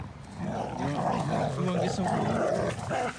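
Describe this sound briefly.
Two dogs, an American pit bull terrier and a Belgian Malinois mix, growling at each other as they wrestle and tug over a rope toy: rough play-fighting.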